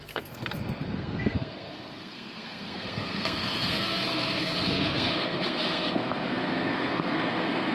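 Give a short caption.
Keys jangling and clicking in the ignition of a 2016 Nissan Versa.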